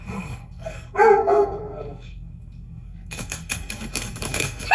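A dog vocalizing: a loud, short whining grumble about a second in, then a rapid clatter of clicks and a brief falling yelp near the end.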